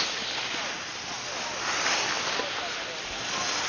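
Wind rushing over the camera microphone: a steady hiss that swells and eases a little.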